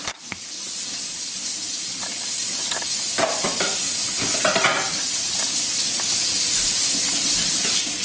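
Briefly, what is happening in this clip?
Kitchen faucet running into a stainless steel sink while juicer parts are rinsed and scrubbed under the stream, with a few knocks of the parts against the sink.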